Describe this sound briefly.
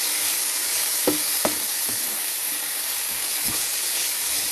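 Diced vegetables sizzling steadily in a frying pan.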